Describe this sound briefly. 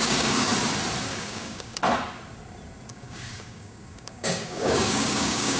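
Clean Cut flatbed die cutter making a test cutting pass on corrugated board.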